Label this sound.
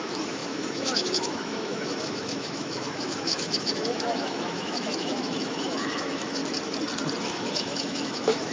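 insect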